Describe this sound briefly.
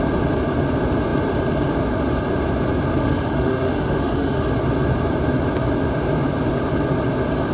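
Steady engine and tyre noise of a car driving on a highway, heard from inside the car.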